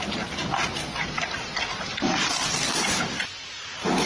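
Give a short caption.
Giant panda chewing bamboo: a run of crisp, irregular cracks and crunches.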